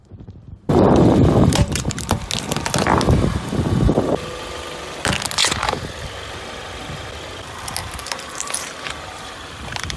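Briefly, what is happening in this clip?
Car tyre rolling over and crushing objects on asphalt, including a plastic watercolour paint box, plastic milk bottles and a bag of crunchy filled cereal pillows.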